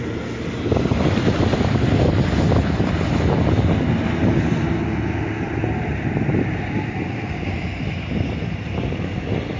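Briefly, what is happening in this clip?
Outboard motor of a center-console boat running through rough, breaking water, mixed with the rush of surf and wind buffeting the microphone.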